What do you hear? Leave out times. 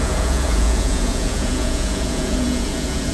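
Wood-Mizer LT15 Wide portable bandsaw mill running, its engine and band blade sawing lengthwise through an ash log in one long continuous pass.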